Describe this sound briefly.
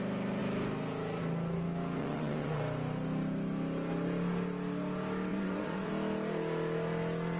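Chevy 350 small-block V8 crate engine with cast iron heads running on an engine dyno.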